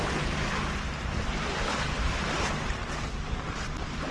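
Small Lake Michigan waves lapping and breaking on a sand-and-pebble shore, with wind buffeting the microphone and a steady low hum underneath.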